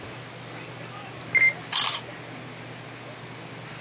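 Samsung Galaxy S2 camera taking a picture: a short beep about one and a half seconds in, then the phone's shutter-click sound about half a second later.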